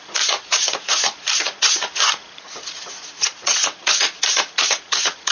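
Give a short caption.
Tarot cards being hand-shuffled.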